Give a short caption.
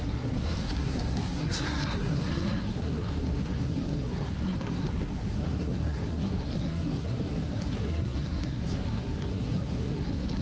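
Boeing 757 cabin noise during landing, heard from inside the cabin: a steady, loud, low rumble of engines and airflow with no letup.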